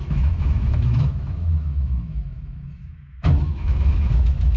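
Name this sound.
van engine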